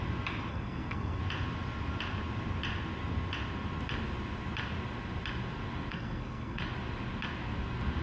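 Clock ticking steadily, about one and a half ticks a second, over a low hum.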